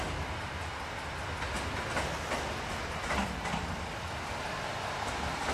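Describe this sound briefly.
Two-car JR Kyushu KiHa 220 diesel railcar set passing close by, its engine rumbling under an uneven clatter of wheels over rail joints.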